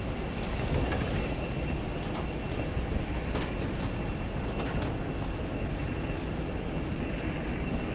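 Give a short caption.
Steady rumble of jet aircraft and ground equipment on an airport apron, with a thin high whine throughout and a few faint clicks.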